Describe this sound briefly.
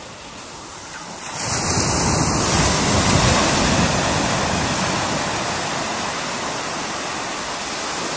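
Ocean surf: waves breaking and washing in a continuous rush.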